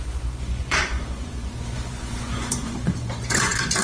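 Hunter Vista ceiling fan with an AirMax motor running on low speed, nearly silent: a faint steady low hum. One sharp click comes about a second in, and a few light clicks near the end.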